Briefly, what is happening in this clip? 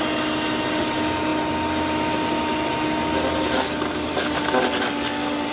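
Electric garden branch shredder running with a steady motor whine while leafy branches are fed in and pushed down.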